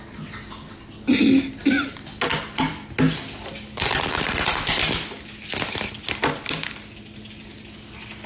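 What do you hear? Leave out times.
A tarot deck being riffle-shuffled on a table.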